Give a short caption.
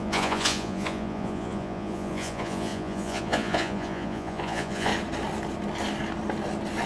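Scissors cutting through pattern paper: a run of irregular short snips as the paper is handled and trimmed, over a steady low hum.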